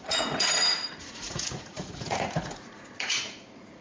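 Two bright, ringing clinks of glass or dishware about half a second and half a second in, then a few lighter knocks as containers are handled on a kitchen counter.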